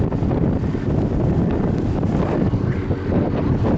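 Wind buffeting the microphone on a motorboat running at speed, over a steady engine sound and water rushing past the hull.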